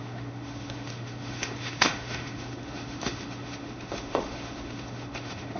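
Sparse crackles and light taps as hands handle an orchid's root ball, loose bark potting mix crumbling and dropping onto a plastic sheet; the sharpest tap comes a little past one and a half seconds in.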